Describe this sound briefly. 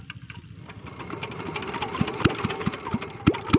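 Small single-cylinder Chinese diesel engine driving a water pump. A few clicks and knocks come first.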